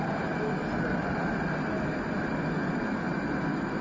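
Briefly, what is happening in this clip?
Moscow Metro train running on the track in the station.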